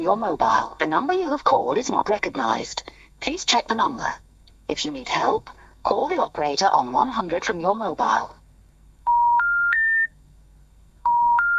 Sound effects > Objects / House appliances
"The Number You Have Called Is Not Recongised" & Dial Tone - United Kingdom
This is a recording of the pre-recorded message that plays when you attempt to call a non-existent or deactivated number in the United Kingdom. This is the official message and not a fictional interpretation.
telephone, smartphone, error, cell